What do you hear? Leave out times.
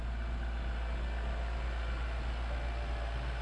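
Kubota L4701 tractor's diesel engine running steadily as it moves snow with the front loader.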